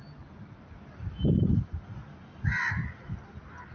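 A house crow gives one short, harsh caw about three seconds in. A dull low thump comes just before, around one and a half seconds in, with a few softer knocks after.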